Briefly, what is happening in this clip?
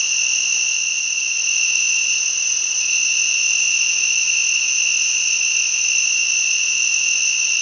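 Crickets trilling steadily in a continuous, high-pitched night chorus with no breaks.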